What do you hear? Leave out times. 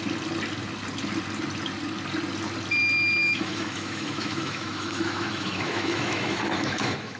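Bosch Serie 4 washing machine's control panel beeping.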